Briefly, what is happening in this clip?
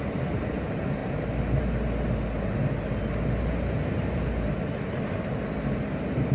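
Steady noise heard from inside a car's cabin in heavy rain, the rain on the car and the surrounding traffic blending into an even hiss.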